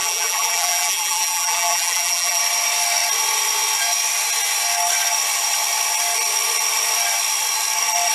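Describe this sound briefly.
Vertical milling machine running an end mill through a brass bar held in a vise: a few handling clicks.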